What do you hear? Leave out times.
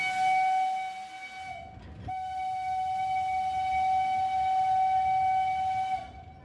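Steam whistle of steam locomotive D1410 sounding three long steady blasts.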